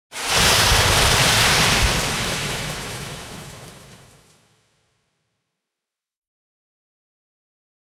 Water Puddle Splash
The artificial sound of a carwheel going through a rain puddle. Car sounds sold separately.
Could also be the sound of a single wave.
I made this just to try out a new compositing technique. More practice needed...
Its not perfect, but if you or anyone find it useful, I'll be extremely happy!
At least I get a participation ribbon... right? Right??
Personal note:
This is my first sound to pass 100 downloads. It might not be the world's most impressive milestone, but as someone who loves to manipulate, and play with sound, as well as give others the resources to create something creative of their own, it truly means alot to me. Knowing that over 100 people at this point, found my creation useful in some way, brings great joy to me. I wish you all good luck in your various exciting projects.
Take care, and stay creative.
(Milestone passed on 18th of May/2021)
car, ocean, wheel, waves, shore, beach, composite, puddle, splash, water, wave, rain, sea